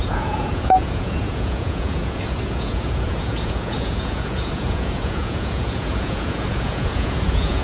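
Outdoor ambience: a steady low rumble of background noise, a single sharp click about a second in, and a few short high bird chirps around four seconds in.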